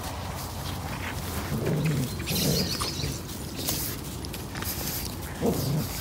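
Two dogs play-fighting, a puppy and an older dog, with a few short low growls and the scuffle of paws on frosty grass.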